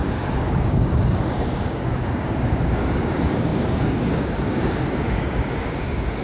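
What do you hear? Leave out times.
Ocean surf breaking and washing white over coastal rock ledges, a steady rush of water with gentle swells, with wind buffeting the microphone.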